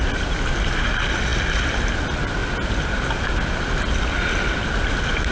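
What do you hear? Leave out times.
Water splashing and lapping around a kayak as it is paddled, with a low wind rumble on the microphone.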